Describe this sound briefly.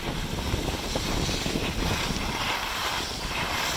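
Wind rushing over the microphone during a downhill ski run, mixed with skis hissing and scraping over packed snow.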